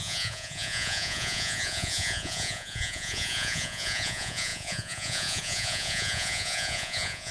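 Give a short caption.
A large flock of Arctic terns calling in a feeding frenzy: a dense, continuous chatter of many overlapping high-pitched calls, with a low rumble underneath.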